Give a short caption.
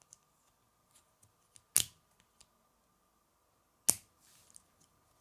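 K'nex plastic rods and connectors snapping together: sharp separate clicks as pieces are pressed into place, about six of them spread out.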